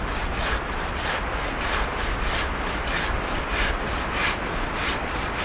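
Hand saw cutting through a fallen conifer log, each rasping stroke of the blade through the wood following the last at about three a second. The sawing stops near the end.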